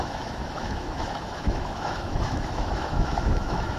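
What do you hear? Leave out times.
Water rushing and splashing along the hull of a First 30 sailboat moving under sail, with wind buffeting the microphone.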